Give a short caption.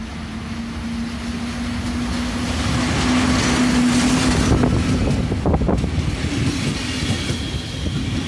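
Electric locomotive-hauled passenger train approaching and passing close by.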